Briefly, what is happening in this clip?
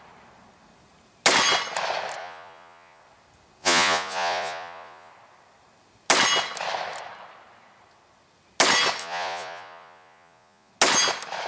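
Shots from a Smith & Wesson 686-6 seven-shot .357 Magnum revolver with a 4-inch barrel, each sharp crack trailing off in a long echo.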